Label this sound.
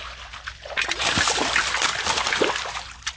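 fish splashing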